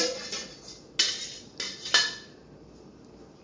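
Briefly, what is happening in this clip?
Metal spoon clinking and scraping against a stainless steel bowl as rice is scooped out into a cooking pot, in three short clusters of clinks.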